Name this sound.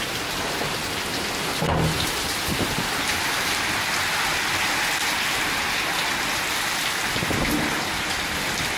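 rain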